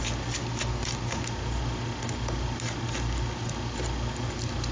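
Small screwdriver backing out a tiny screen-mount screw on an ASUS C200 Chromebook: faint, irregular ticks and clicks of the metal tip and the screw, over a steady low hum.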